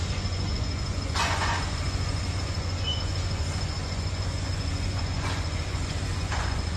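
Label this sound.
construction machinery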